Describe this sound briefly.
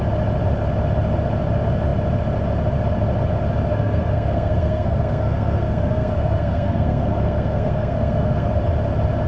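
Caterpillar C9 ACERT diesel engine of a 2004 Neoplan AN459 articulated bus, heard from on board, running steadily. A steady whine sits over the engine's low drone, with no change in pitch or level.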